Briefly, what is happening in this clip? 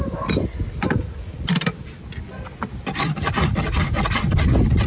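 A farrier's rasp filing a horse's hoof wall in quick back-and-forth strokes.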